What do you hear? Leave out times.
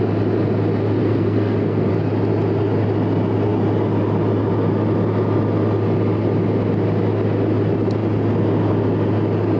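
Airliner cabin noise in flight: the steady, loud rush of the jet engines and airflow heard from a window seat.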